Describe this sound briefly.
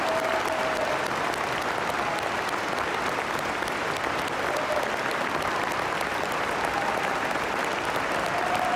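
Concert audience applauding steadily, a dense even clapping that holds at one level throughout.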